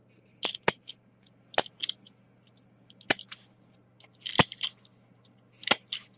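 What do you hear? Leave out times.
White ABS support material cracking and snapping as it is picked and pried off a 3D-printed buckle with pliers and a knife: irregular sharp cracks and crackles.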